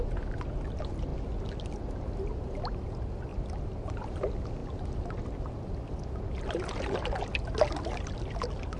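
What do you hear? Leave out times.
Water sloshing and pouring over a steady low rumble.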